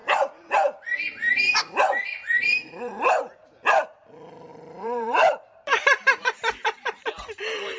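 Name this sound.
dog bark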